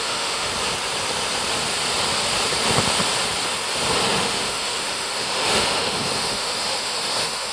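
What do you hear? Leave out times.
Golden Ashrafi fireworks fountains (flower pots) spraying sparks with a steady, loud hissing rush, with a few sharp crackles.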